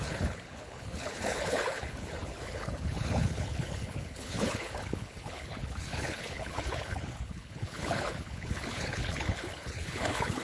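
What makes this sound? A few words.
waves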